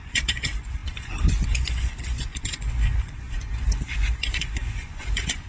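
Scattered metal clicks and scrapes of a spanner levering against an Allen key under a Td5 diesel injector, working it up out of the cylinder head, over a low rumble.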